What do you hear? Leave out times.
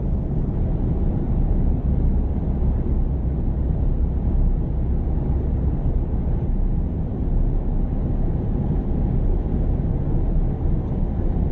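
Heavy earthmoving machinery's diesel engine running steadily, loud and low-pitched, with no distinct knocks, revs or changes.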